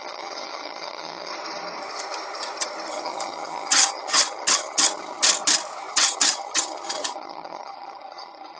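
A steady, dense mechanical rattling drone, with a quick run of about ten sharp knocks, roughly three a second, starting about four seconds in.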